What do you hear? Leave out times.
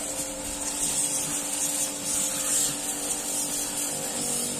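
Electric pressure washer running: its pump motor hums steadily under the hiss of the high-pressure water jet spraying a motorcycle.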